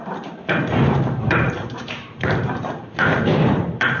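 Hand grinding on a flat stone slab (sil-batta): five sharp knocks about a second apart, each running into a fading rubbing, crunching stroke.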